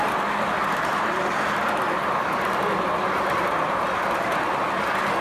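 G-scale model train passing close by at speed, with a steady whir of its motors and wheels rolling on the track, over a faint murmur of voices.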